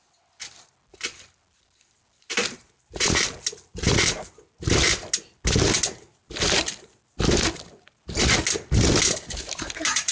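A child bouncing on a trampoline, heard from on the mat: a string of about ten loud thumps, one bounce a little under every second. They start about two and a half seconds in and stop a couple of seconds before the end.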